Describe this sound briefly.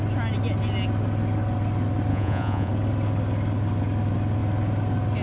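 Side-by-side utility vehicle's engine running steadily under way, with squeaks and rattles from the chassis.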